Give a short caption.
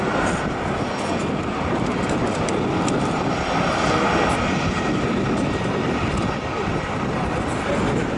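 Steady, loud aircraft noise on an airport apron, a continuous jet-type roar with no distinct events.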